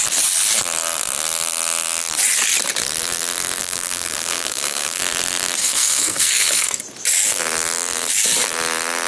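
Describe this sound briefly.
VEVOR 3500W electric demolition hammer pounding its bit into a large rock, sped up into a fast, continuous buzzing rattle.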